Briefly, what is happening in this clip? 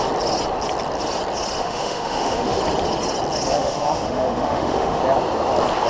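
Small ocean waves breaking and washing up the beach in the shallows, a steady rushing noise with no breaks.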